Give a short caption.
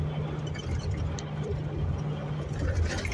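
Road and engine noise inside the cabin of a moving vehicle at highway speed.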